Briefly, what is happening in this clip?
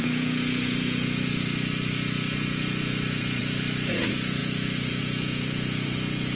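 Gas-engine pressure washer running steadily, just started.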